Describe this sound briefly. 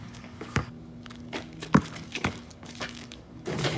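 Basketball bouncing on an asphalt court: a handful of sharp, irregular thuds.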